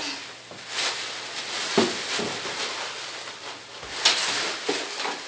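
Bubble wrap and plastic packing being crumpled and shaken about by hand, rustling and crinkling with a string of irregular sharp crackles, the loudest a bit over one and a half seconds in and another about four seconds in.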